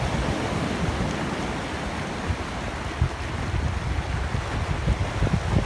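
Sea surf breaking and washing over rocks and beach pebbles where a river runs into the sea, a steady rushing of water. Wind buffets the phone microphone in low, uneven gusts.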